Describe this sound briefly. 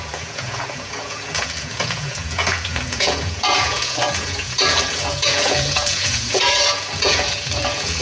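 Metal spatula scraping and knocking against a thin metal wok as carrot strips are stir-fried in oil with spice paste, with a low sizzle underneath.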